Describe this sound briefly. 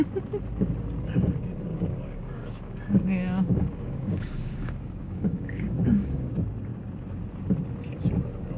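An old pickup truck's engine runs low inside the cab as the truck backs up on a flooded street.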